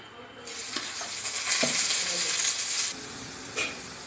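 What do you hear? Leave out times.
Metal cookware clanks loudly on the iron kadai.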